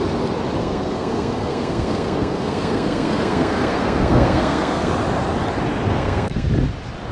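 Surf breaking and washing over the rocks at the foot of a sea cliff, with wind buffeting the microphone; the noise drops suddenly about six and a half seconds in.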